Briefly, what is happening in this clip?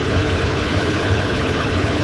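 A steady kitchen hum under a simmering pan.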